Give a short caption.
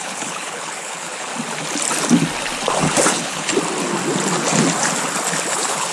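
River water rushing and rippling over shallows around an inflatable PVC boat as it moves through.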